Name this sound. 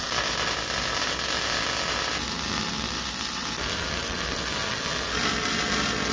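welder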